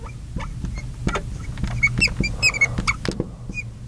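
Marker squeaking and tapping on a glass lightboard as words are written: a run of short, high squeaks and light ticks over a steady low hum.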